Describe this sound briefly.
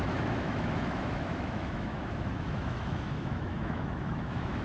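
Steady wash of small ocean waves on a sandy beach, with wind noise on the microphone.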